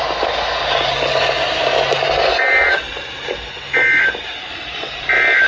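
Weather radio on the NOAA weather channel playing hissy broadcast audio, then three short identical two-tone data bursts about 1.4 seconds apart: the EAS end-of-message code that closes a weekly test alert.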